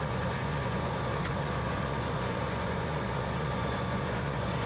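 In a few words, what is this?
combine harvester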